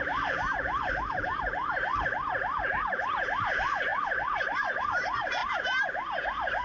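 Fire truck's siren in yelp mode, sweeping rapidly up and down about three times a second, heard from inside the cab. Near the end it switches to a slow rising and falling wail.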